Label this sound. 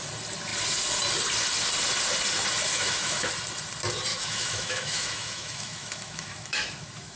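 frying paste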